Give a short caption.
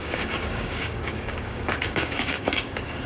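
A stiff paper card and tissue paper being handled: scattered light rustles and taps.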